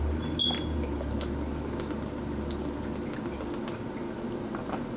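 A man gulping orange juice straight from a plastic jug: liquid sloshing and swallowing, with a low rumble for about the first three seconds and a brief squeak about half a second in.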